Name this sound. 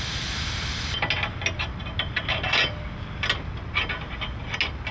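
hose spray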